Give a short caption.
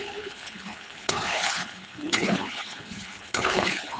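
Metal spatula scraping around a steel kadhai as a potato and onion curry is stirred.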